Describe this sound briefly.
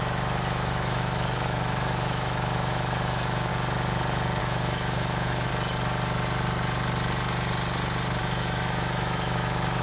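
Rotakt walk-behind rotary tiller's engine running steadily under load as it tills soil, at an even, unchanging pitch.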